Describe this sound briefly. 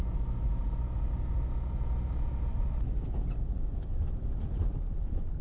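1997 Land Rover Defender running and being driven, heard from inside the cab: a steady low engine rumble with a steady whine over it, changing in tone a few times.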